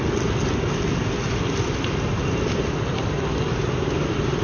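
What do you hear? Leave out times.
Steady outdoor background rumble with a constant low hum and scattered faint high ticks.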